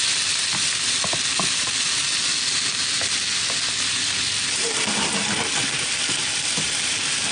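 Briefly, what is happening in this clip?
Kimchi frying in hot oil in a black iron frying pan.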